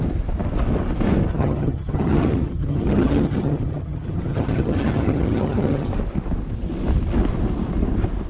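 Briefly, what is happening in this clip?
Wind rushing over a GoPro's microphone while a snowboard carves and scrapes over snow, the hiss of the edges surging with each turn.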